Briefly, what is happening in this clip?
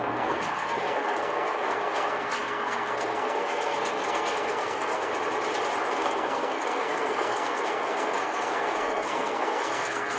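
RIDGID K-60 sectional sewer machine's electric motor running steadily as it spins 7/8-inch cable into a clogged areaway drain.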